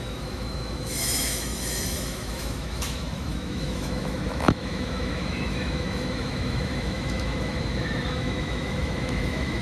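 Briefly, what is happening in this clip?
Caltrain commuter train heard from inside the passenger car as it gets under way: a steady low rumble that grows gradually louder.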